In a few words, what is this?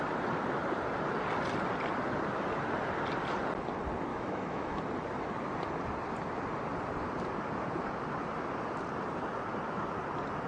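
wind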